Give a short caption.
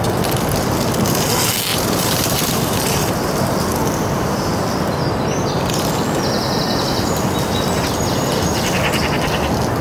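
Outdoor town ambience: a steady wash of background noise.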